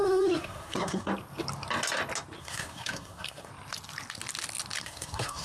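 A child's short, loud, high-pitched squeal that slides down at its end, followed by close-up eating sounds: repeated biting, crunching and chewing of noodle-soup food and raw greens.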